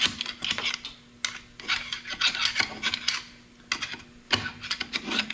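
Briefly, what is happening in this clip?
Hand tool scraping and picking soot-covered carbon and corrosion out of a 12-valve Cummins cylinder head, in quick rasping strokes and clicks that come in several flurries with short pauses between them. The deposits have a layer of soot on them and are coming out easily.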